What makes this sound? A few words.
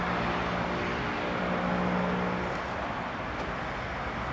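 car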